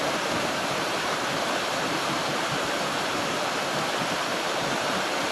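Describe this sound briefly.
Shallow stream rushing over rocks in small rapids, with a steady, even sound of splashing water.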